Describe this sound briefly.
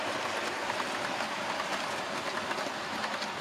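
Model trains running on a layout's track.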